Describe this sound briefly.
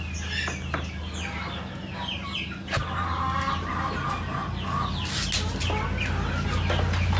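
Chickens clucking.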